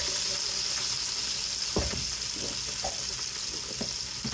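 Onion, celery and chile sizzling steadily in oil in an electric skillet, with chicken pieces tipped in at the start and a few scattered knocks.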